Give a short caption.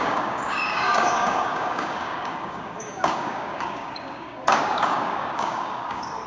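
Big-ball paddleball rally.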